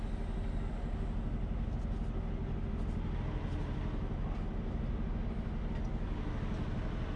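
Semi truck's diesel engine running steadily at low revs, a constant low rumble, as the rig is backed up.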